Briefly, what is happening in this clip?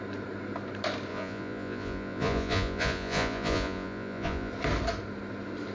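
A steady hum with a run of sharp, irregular clicks and knocks, like metal or crockery being tapped or knocked.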